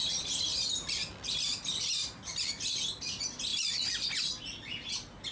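Many caged pet birds chirping together, a dense run of high, overlapping calls with no break.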